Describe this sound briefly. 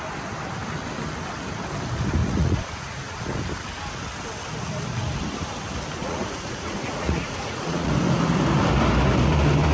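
Street noise: a steady rushing hiss of wind and traffic.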